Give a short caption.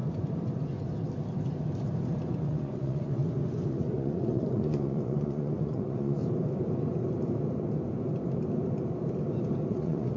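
Steady airliner cabin drone in cruise, the engine and airflow noise of an Airbus A330-200 heard from a window seat.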